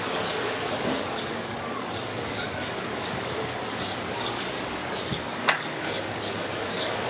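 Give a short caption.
Seaside ambience.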